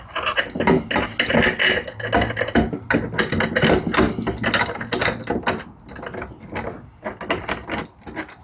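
Rapid, irregular metallic clicking and clinking of bolts, nuts and a steel mounting bracket being handled and threaded on by hand while a lawn-striping roller kit is fitted to a mower. The clicks are dense for about six seconds, then thin out to scattered taps.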